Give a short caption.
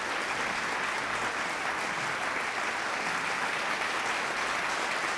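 Large audience applauding steadily.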